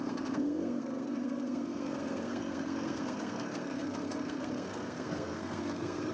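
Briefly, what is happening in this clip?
Dirt bike engine running as the bike is ridden along a rough trail, its pitch rising and falling with the throttle.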